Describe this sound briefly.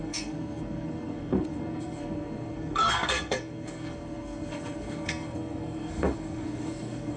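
A metal fork clinking and scraping against a glass mixing bowl as flour and shredded cheddar are stirred together.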